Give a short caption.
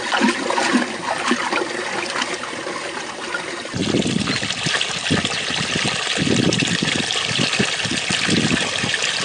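Sharp knocks of stones being set in place.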